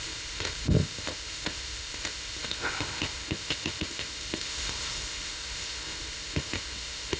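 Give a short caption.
Stylus tip tapping and clicking on a tablet's glass screen during handwriting.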